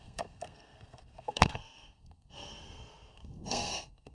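A person breathing hard, with two long, loud breaths in the second half, and a single sharp knock about a second in.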